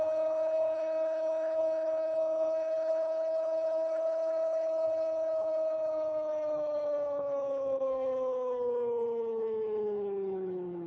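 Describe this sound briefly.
A Brazilian Portuguese TV football commentator's long drawn-out "Gooool" goal cry.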